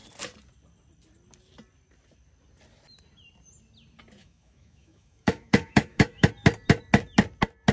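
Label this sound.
knife chopping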